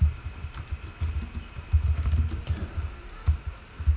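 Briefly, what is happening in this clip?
Typing on a computer keyboard: a quick, irregular run of key presses.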